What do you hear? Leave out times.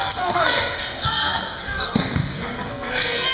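Volleyball rally in an echoing gymnasium: players' voices calling out over the play, and the ball struck a few times with sharp slaps.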